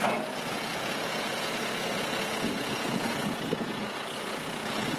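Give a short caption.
John Deere 310SL backhoe loader's four-cylinder diesel running while the loader arm is worked.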